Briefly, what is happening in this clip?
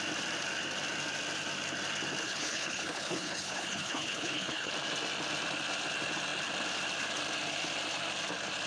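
Homemade mini corn sheller running and shelling cobs fed into its chute, driven by a belt from an electric motor salvaged from a water pump. It runs steadily, with a constant high whine and a few faint clicks.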